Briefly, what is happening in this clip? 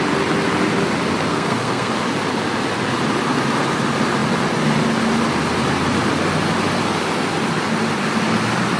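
Steady rush of heavy rain and floodwater over a flooded street.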